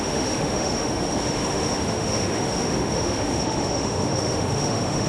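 Night ambience: a steady, high, slightly pulsing cricket trill over a low rumble, with a faint low tone coming in near the end.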